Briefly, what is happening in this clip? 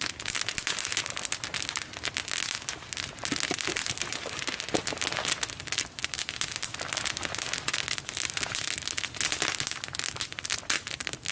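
Small wood campfire crackling, with frequent sharp, irregular pops.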